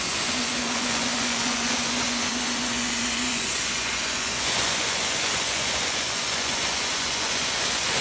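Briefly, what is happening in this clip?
A CNC plasma cutter's torch cutting 3/16-inch steel plate: a loud, steady hiss from the plasma arc and its air jet.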